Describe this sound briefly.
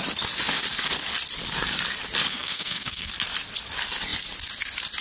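Thule König XG-12 Pro steel snow chains clinking and jangling as they are pulled out of their storage bag and shaken loose, with the bag's fabric rustling.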